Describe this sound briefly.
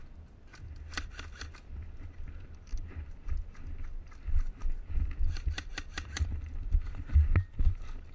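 Airsoft electric guns firing.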